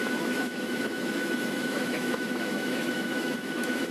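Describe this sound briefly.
Cabin noise inside a taxiing Boeing 737-700, its CFM56-7B jet engines running at taxi power: a steady whine over a low rumble.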